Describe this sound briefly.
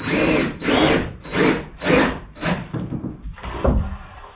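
Cordless drill driving into the wood of a door frame in a series of short bursts with a high whine.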